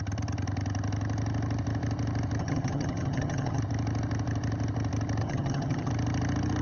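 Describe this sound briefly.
2002 Harley-Davidson Sportster XLH883's rigid-mounted, carbureted, air-cooled OHV V-twin running on its dry exhaust note, blipped by hand at the throttle.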